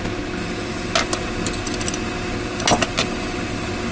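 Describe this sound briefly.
Handling and opening the small case of an AKS long-range locator's battery and control box: a handful of sharp clicks and light rattles.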